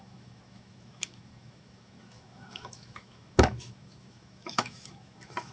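Scattered small clicks and scrapes of a utility-knife blade being worked along the glue under an AMD Athlon II CPU's metal heat spreader, with fingers shifting their grip on the chip. One sharp click a little past halfway is the loudest.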